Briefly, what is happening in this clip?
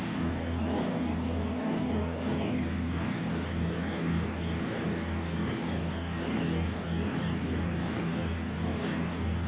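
Propeller aircraft's engines and propellers droning steadily and loudly, heard inside the passenger cabin in cruise, with a slow, even throb in the low hum.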